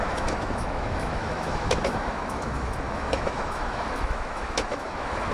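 Steady road traffic of cars passing close by on the bridge roadway, with a few short clicks over it.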